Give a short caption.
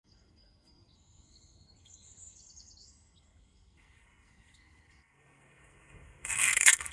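Car tyre rolling over plastic marker pens, which give a few sharp cracks as they break. Later the tyre crushes a hollow plastic toy bee in two clusters of crackling crunches, over a low steady hum.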